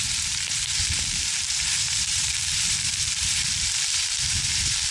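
Onion rings sizzling steadily in oil in a skillet over a charcoal grill, sautéing down toward caramelized, with a low rumble underneath and a few small clicks about a second in.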